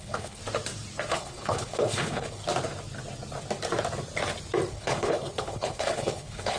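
Plastic toy dishes knocking and clattering in a plastic toy sink as a capuchin monkey handles them: irregular light clicks and knocks, several a second.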